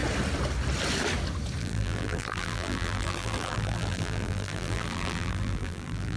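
Small waves washing onto a sandy beach, with a few soft swishes, under a steady low rumble of wind on the microphone.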